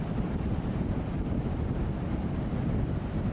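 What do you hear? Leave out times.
Strong wind buffeting the microphone over the steady rush of storm surf breaking on a sandy shore.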